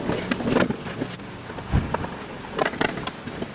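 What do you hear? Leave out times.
Plastic parts of a touch-free soap dispenser being handled and fitted together: scattered light clicks, taps and scrapes.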